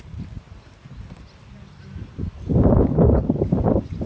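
Hoofbeats of a horse cantering on a sand arena: faint at first, then a loud run of quick, irregular thuds in the last second and a half.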